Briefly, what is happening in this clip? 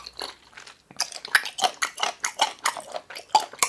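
Close-miked wet chewing of a mouthful of food: a dense, unbroken run of sticky mouth clicks and smacks.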